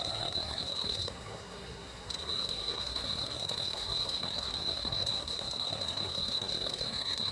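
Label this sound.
insect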